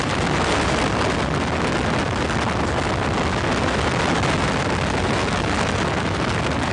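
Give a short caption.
Steady rush of wind buffeting the microphone over the continuous drone of a cruise boat's engine as it moves through the water.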